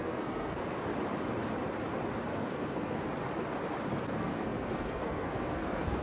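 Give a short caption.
Shallow rocky stream rushing over rocks and small riffles: a steady, even rush of running water.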